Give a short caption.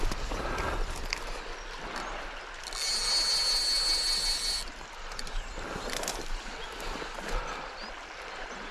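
River Suir running high and fast, a steady rush of flowing water, with gusts of wind rumbling on the microphone. A few short, high-pitched sounds cut through it.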